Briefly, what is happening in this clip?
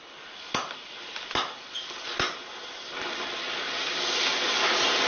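Computer burning.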